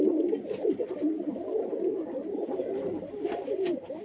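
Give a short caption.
A flock of fancy pigeons cooing together, a steady chorus of many overlapping low coos.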